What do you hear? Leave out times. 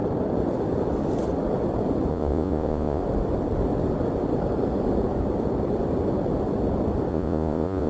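Steady low outdoor rumble with no distinct events, picked up by an open-air nest-cam microphone.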